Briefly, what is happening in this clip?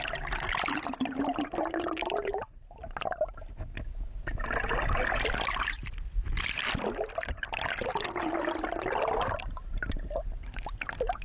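River water gurgling and sloshing around a submerged camera's microphone.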